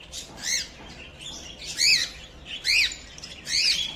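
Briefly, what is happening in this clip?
Pet cockatiels and budgerigars chirping and calling together.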